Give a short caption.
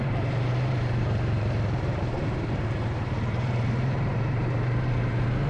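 A vehicle engine running steadily with a low drone.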